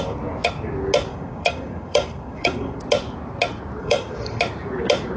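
A 5-pin automotive relay clicking on and off in a relay tester, a regular click about twice a second. Steady clicking like this shows the relay is switching, and it passes the test.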